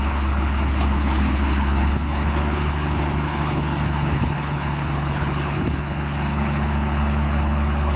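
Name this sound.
railcar engine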